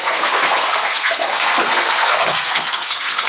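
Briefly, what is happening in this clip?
Hands beating rapidly on the water in a filled bathtub: a fast, continuous splashing and slapping played as drumming on the water surface.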